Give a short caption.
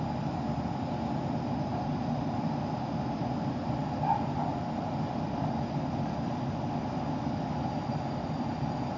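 Central air-conditioning system running steadily and cooling normally.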